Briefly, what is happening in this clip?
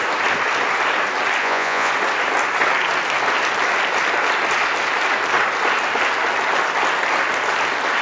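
Sustained applause from a roomful of people clapping, steady and unbroken for about half a minute.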